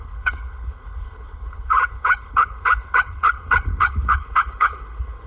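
Turkey call sounding hen yelps: one yelp, then a steady run of about eleven evenly spaced yelps at roughly three a second.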